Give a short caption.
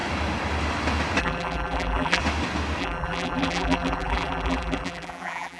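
A train passing.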